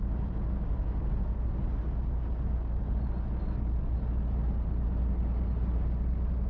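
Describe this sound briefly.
Scania R450 truck's 13-litre straight-six diesel running steadily at motorway cruising speed, a low even hum heard inside the cab over a steady rush of road and wind noise.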